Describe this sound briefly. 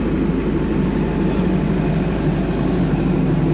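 FAW 16 kVA diesel generator set with a Perkins engine running steadily at constant speed inside its sound-proof canopy, just after being started for a test run.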